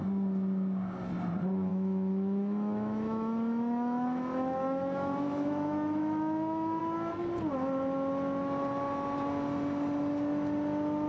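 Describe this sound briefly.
Nissan Z's V6 engine heard from inside the cabin at full throttle on track.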